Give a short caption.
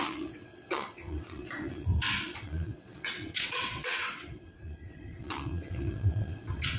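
Fried chicken being eaten close to the microphone: irregular bites and chewing, with a few short clicks of a spoon against the plate.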